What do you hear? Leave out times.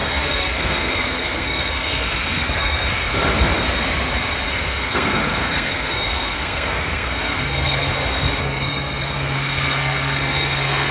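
Electric motor and gearbox of a reactor's agitator drive running steadily on a water trial, a continuous mechanical hum.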